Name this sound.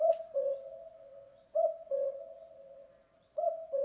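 cuckoo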